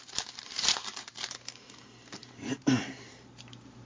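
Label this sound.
card pack wrapper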